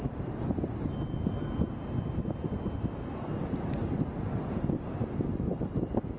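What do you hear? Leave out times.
Wind buffeting an open microphone: a low, gusty rumble that rises and falls unevenly.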